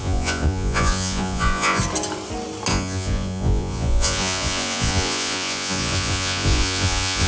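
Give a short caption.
Fried chicken pieces sizzling in a thick sauce in a stainless steel wok while being stir-fried with a spatula, with repeated scrapes and clinks of the spatula against the wok.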